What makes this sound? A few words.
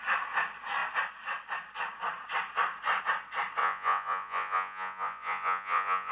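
model train sound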